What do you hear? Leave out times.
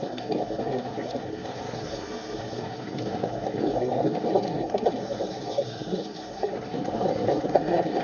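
Scuba regulator breathing heard underwater.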